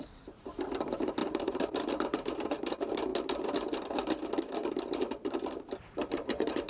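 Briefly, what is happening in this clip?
Food frying in a pan on a portable burner.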